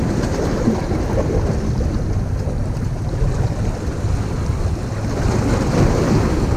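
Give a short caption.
Wind buffeting the microphone, with the sea washing against the rocks below.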